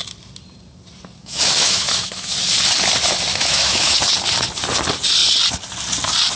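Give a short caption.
Hook-and-loop (velcro) strip on a tent's removable floor being pulled apart.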